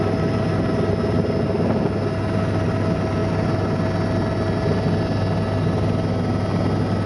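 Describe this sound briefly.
Steady engine and rotor drone of a helicopter, heard from inside the cabin.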